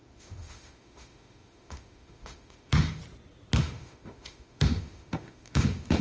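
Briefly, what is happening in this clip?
A basketball bouncing on a paved patio.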